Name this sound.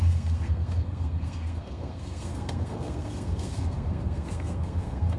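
car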